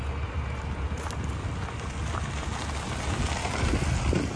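Wind buffeting the phone's microphone, a steady low rumble.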